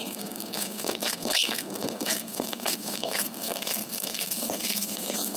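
A white cloth wrap handled and crumpled close to the microphone, giving a run of crisp crackles and crinkles, loudest about one and a half seconds in.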